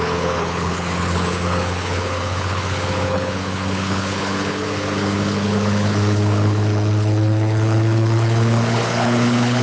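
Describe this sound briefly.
2004.5 Dodge Ram 2500's 5.9-litre Cummins inline-six turbodiesel running on a chassis dyno.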